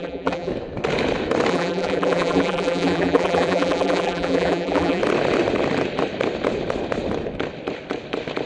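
Sustained automatic gunfire from a machine gun, a near-continuous stream of shots that breaks up into quick separate cracks, several a second, over the last few seconds.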